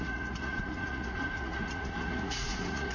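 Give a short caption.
Diesel freight locomotive's multi-chime air horn blowing the grade-crossing signal.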